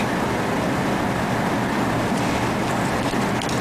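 Steady low room hiss with a few faint light clicks about two to three and a half seconds in, from glass hex-cut seed beads being picked up and strung onto a needle and thread.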